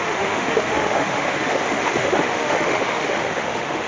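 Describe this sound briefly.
Shallow river running over rocks and stones, with a steady rush and babble of water that swells and eases gently.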